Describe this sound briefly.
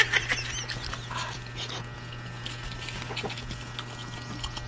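Close-up eating sounds: a scatter of soft mouth clicks and smacks over a steady low hum.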